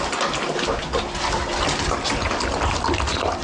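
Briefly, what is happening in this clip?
Large American bully dogs eating wet food from steel bowls: irregular chewing, slurping and smacking with small clicks, after claws tapping on a hardwood floor as they reach the bowls.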